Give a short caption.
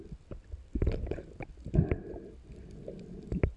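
Underwater noise heard through a camera housing: irregular low rumbling and gurgling of water moving past in surges, with scattered sharp clicks and knocks.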